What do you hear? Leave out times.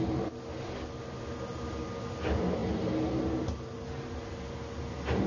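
Electrolux Easybox Plus bagless canister vacuum running.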